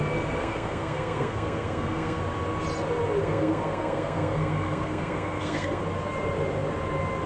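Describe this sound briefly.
Tokyu 8500 series train's Hitachi traction motors whining as the train pulls away and accelerates.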